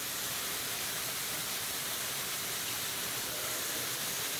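A steady, even rushing noise like running or falling water.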